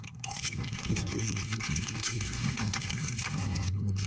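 Metal spoon stirring a lump of palm sugar in water in a stainless steel saucepan: soft liquid swishing, with a few sharp clinks of the spoon against the pan in the second half as the sugar is dissolved.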